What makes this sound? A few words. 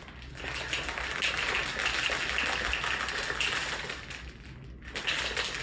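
shaker bottle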